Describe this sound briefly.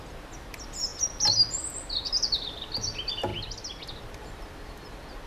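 Wild songbird singing.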